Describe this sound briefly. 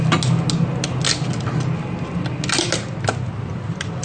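Scattered sharp clicks and light taps from a mobile phone and small tools being handled during reassembly.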